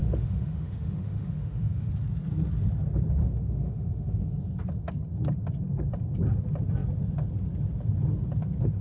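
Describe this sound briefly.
Car driving in the rain: a steady low road-and-engine rumble with scattered sharp ticks of raindrops striking the car.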